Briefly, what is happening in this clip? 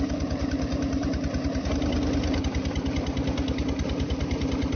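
An irrigation pump's engine running steadily with a fast, even chugging beat, over the rush of water gushing from the pump's outlet pipe into the pond.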